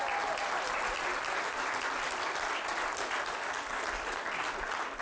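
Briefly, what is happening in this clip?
Wedding guests applauding, a dense patter of many hands clapping.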